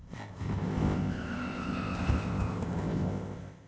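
Car engine revving hard with tires squealing, as in a burnout, starting with a sharp click and fading out over the last second.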